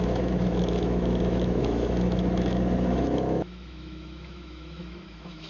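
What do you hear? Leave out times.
Off-road 4x4's engine running under load as it drives through deep muddy water, with water washing over the windscreen.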